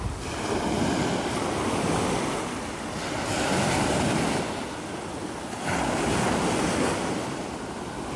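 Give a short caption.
Surf of the Sea of Azov breaking and washing up a sand-and-shell beach.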